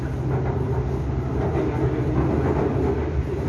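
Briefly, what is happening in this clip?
BTS Skytrain carriage running along its elevated track, heard from inside the car: a steady rumble with a constant hum.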